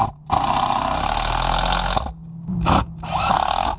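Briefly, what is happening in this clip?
Power drill driving screws into wood in several bursts, stopping and starting, as a backer board is screwed up behind the fascia joint.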